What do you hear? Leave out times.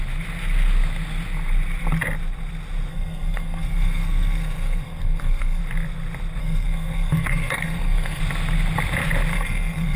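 Airflow buffeting a camera mounted on a hang glider in flight: a steady rush of wind noise on the microphone with a low rumble, rising and falling in gusts, with scattered sharp ticks.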